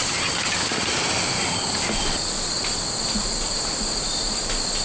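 Steady insect chorus of crickets, a continuous high-pitched trill on two steady pitches, with a few faint clicks.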